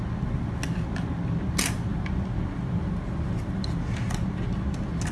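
Wooden craft sticks clicking and tapping as they are handled and set down on a counter top to be arranged, a few light clicks spread out with a sharper short clatter about one and a half seconds in. A low steady hum sits underneath.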